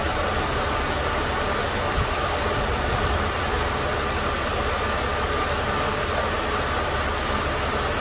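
A 2011 Chevy Impala's 3.5-litre V6 idling steadily, warmed up to operating temperature.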